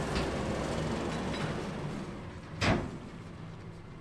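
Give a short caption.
Autocar ACX McNeilus rear-load garbage truck running steadily.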